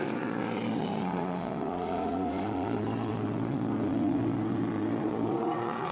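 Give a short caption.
SRX stock car's V8 engine at full race pace lapping a short oval, the engine note climbing on the straights and dropping as the car lifts for the turns, rising and falling in long sweeps several times as it goes around.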